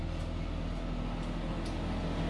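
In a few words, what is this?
vehicle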